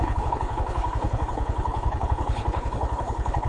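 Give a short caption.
Royal Enfield Himalayan's single-cylinder engine running at steady low revs, with an even, rapid thump, as the motorcycle creeps down a steep, slippery dirt track.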